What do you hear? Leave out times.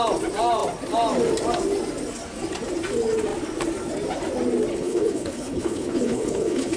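A group of fancy domestic pigeons cooing on and on, many low coos overlapping and growing louder.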